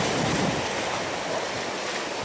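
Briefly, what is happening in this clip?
Wind buffeting the microphone in uneven gusts over a steady rush of sea waves; no distinct ship engine sound stands out.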